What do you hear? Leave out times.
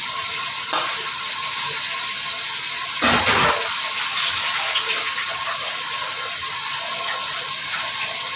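Minced meat sizzling as it fries in oil in an open pressure cooker, with occasional clicks and scrapes of a wooden spatula.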